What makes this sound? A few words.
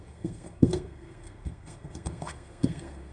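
toy motor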